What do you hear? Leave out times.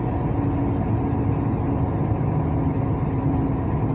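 Steady engine and road noise of a vehicle cruising on a highway, heard from inside, with a droning hum that slowly falls in pitch.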